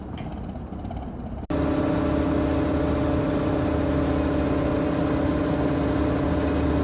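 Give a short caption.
Boat diesel engines rumbling at idle, with two short sharp clicks.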